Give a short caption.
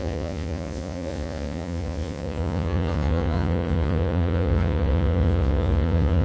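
Steady jet airliner cabin noise in flight.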